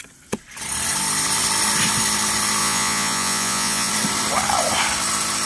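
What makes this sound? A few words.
motor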